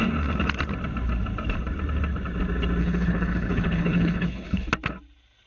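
Arctic Cat DVX 400 ATV's single-cylinder four-stroke engine running under throttle. About four and a half seconds in there are two sharp knocks, and the engine sound falls away quickly.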